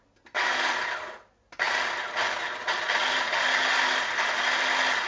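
Orbit Triton electric mini chopper's motor and blades running in short pulses from its push button: the run winds down just after the start, the motor runs again for about a second, then again for about four seconds before cutting off.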